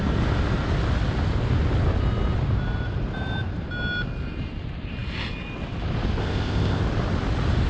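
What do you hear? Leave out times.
Airflow buffeting the microphone in flight under a paraglider, with a flight variometer sounding short beeps whose pitch jumps up and down, the audio signal of the glider climbing in lift.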